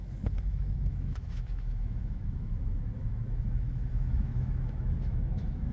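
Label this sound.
car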